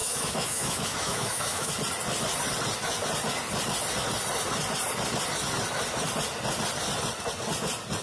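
Amtrak passenger cars rushing past at speed: a loud, steady roar of wheels on rail and rushing air with fine rail clatter, dying away quickly as the last car goes by near the end.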